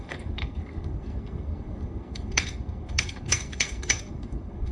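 Sharp clicks from a hand-pumped hydraulic crimping tool, a couple early and then a quick run of about five, roughly three a second, in the second half. The handle is being pumped to close the jaws and hold the cable terminal still before the crimp.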